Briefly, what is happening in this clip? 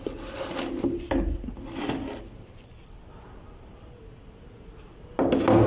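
Plastic juicer housing being handled: light knocks, clicks and scraping of the plastic shell.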